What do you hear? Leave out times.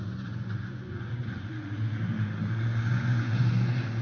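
Rally car engine revving hard on a dirt stage, its pitch climbing and dropping again and again through gear changes, growing louder as the car approaches.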